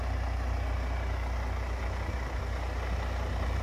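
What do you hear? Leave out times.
MAN TGA 18.410 tractor unit's 10.5-litre six-cylinder diesel idling steadily, a deep even hum.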